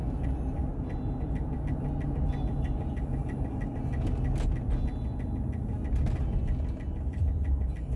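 Car driving, heard from inside the cabin: a steady low rumble of engine and road. There are two sharp thumps, about four and six seconds in.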